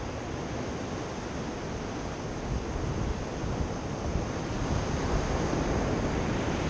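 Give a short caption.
Sea surf breaking on a sandy, pebbly beach.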